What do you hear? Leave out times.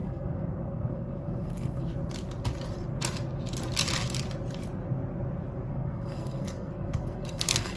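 Gloved hands handling soft Oreo cheese balls and pushing bamboo skewers into them on a parchment-lined tray: a few short rustles of paper and gloves over a low steady hum.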